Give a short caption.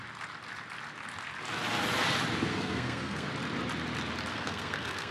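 Audience applauding.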